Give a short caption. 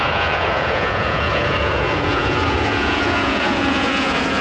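McDonnell Douglas KC-10 Extender tanker's three turbofan engines at climb power as it climbs away just after takeoff and passes overhead: a loud, steady jet engine noise with faint tones that slowly fall in pitch as it goes by.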